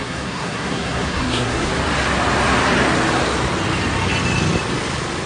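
Road traffic: a steady engine rumble, with a vehicle passing and swelling louder about one and a half to two and a half seconds in.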